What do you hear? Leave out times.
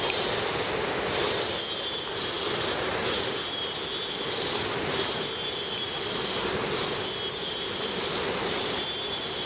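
Insect chorus in tropical forest.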